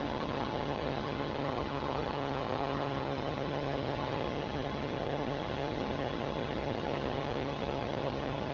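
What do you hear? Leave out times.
Cessna 172's four-cylinder piston engine and propeller droning steadily with air noise, heard inside the cabin on final approach.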